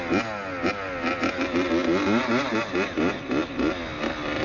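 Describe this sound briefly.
Dirt bike engine running under a rider, revving up and easing off again and again as the throttle is worked. Its note climbs as it accelerates and drops when the throttle closes, many times over.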